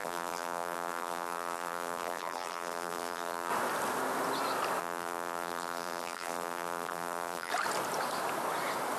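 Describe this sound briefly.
Waves washing over a pebble shore in a steady hiss, with seabirds calling over it.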